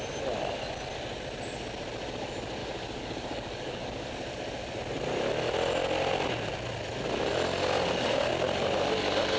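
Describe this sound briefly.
Road traffic in a slow queue.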